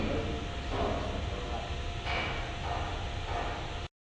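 Simulated binaural auralisation of industrial noise: a steady low factory-machine rumble with occasional hammer knocks and a voice reading aloud, heard through a modelled room with an open door. The playback cuts off suddenly right at the end.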